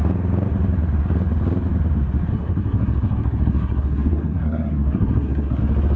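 Motorcycle engine idling close by, a steady low pulsing beat with no change in speed.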